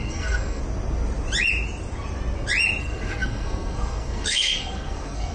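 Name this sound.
cockatiel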